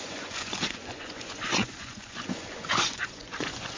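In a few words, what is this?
dog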